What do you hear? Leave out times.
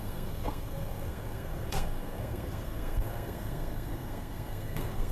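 Popcorn kernels popping in hot oil in a pan under a glass lid: about eight sharp, irregular pops.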